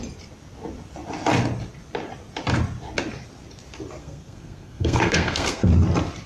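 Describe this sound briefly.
Hands handling and twisting electrical wires against the plastic panel of a washing machine.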